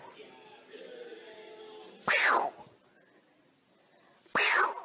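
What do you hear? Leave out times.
Four sharp, explosive hiss-like bursts from a cat spitting in a scuffle with another small animal.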